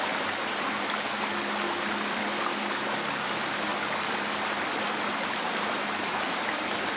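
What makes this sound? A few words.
stream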